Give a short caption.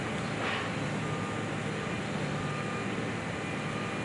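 Demolition excavator's diesel engine running steadily while its hydraulic grapple works at a steel-truss footbridge.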